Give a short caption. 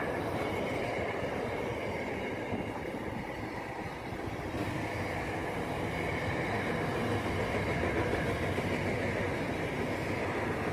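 Double-stack container freight train passing at close range: a steady rumble and rattle of wagon wheels on the rails, with a thin high squeal from the wheels running above it.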